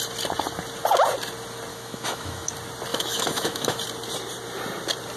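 Handling noise from a suede sneaker and its foam-lined box: soft scuffs and small taps as the shoe is turned over in the hands, with one brief squeak about half a second in.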